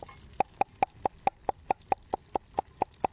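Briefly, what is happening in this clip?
Meat cleaver chopping garlic and shallots on a wooden chopping board. Scattered single chops.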